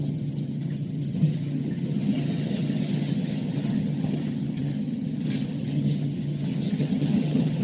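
Steady low rumbling room noise of a meeting hall picked up by the microphones, with a single short knock about one and a half seconds in.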